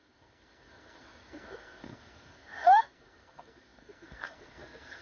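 A person's brief, high, rising squeal about two and a half seconds in, over soft rustling as a body moves in deep snow.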